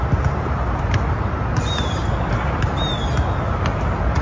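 Soccer balls being kicked on grass: a few sharp thuds, the strongest a little before 3 seconds in, over a steady low rumble. A bird gives a short, falling high call twice in the middle.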